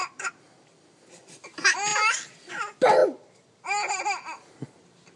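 A baby laughing in short bursts, mixed with a young child's high-pitched vocalising. About four separate outbursts with pauses between them, the loudest just after the middle.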